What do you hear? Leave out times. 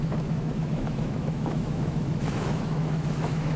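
Ferry under way at sea.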